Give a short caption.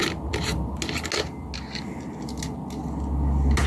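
Liquid soap poured from a plastic bottle onto car sponges sitting in water in a plastic tub, splashing and running steadily.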